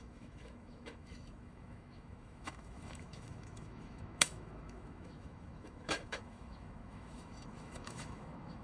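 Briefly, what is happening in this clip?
Small wood-kindling fire crackling in a thin steel folding mini stove, with scattered small pops. Lumps of charcoal being set on it with metal tongs.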